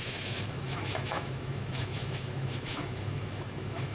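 Salt pouring from a canister's spout into a small plastic measuring spoon: a short, faint hiss of trickling grains, then a few light clicks.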